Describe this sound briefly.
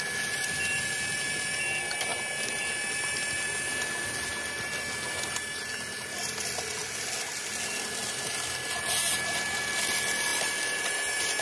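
Small electric motors and gearboxes of radio-controlled bulldozer and excavator models whirring as they work soil, with a steady high-pitched whine.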